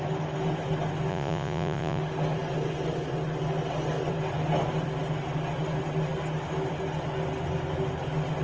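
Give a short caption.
Metal lathe running steadily with a constant low hum and a higher steady tone, as a parting tool cuts into a shrink-fitted steel Morse taper to part it off.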